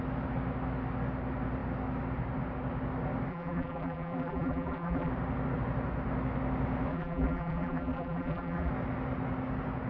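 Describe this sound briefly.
A steady background hum: one constant low tone over an even hiss, unchanging throughout.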